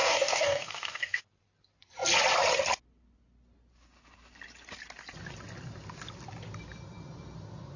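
Water splashing in two loud bursts, then quieter wet trickling and swishing.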